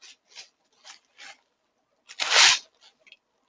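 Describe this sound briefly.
Clear plastic wrapping crinkling and rustling in short bursts as a stainless steel collapsible steamer basket is unwrapped.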